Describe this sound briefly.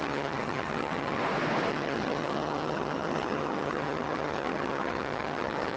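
Surf breaking and washing up a sandy beach.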